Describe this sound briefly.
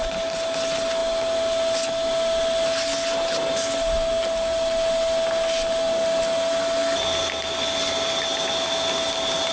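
Vacuum cleaner running with a steady motor whine while its hose nozzle sucks debris out of a car's engine bay, with scattered clicks as bits rattle up the hose.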